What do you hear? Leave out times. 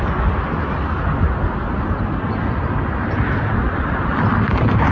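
Steady road traffic and wind rumble.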